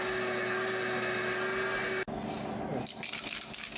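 A steady whirring machine drone with a constant hum, which cuts off suddenly about two seconds in. About three seconds in, an aerosol can of 2K clear coat is shaken, its mixing ball rattling rapidly for about a second.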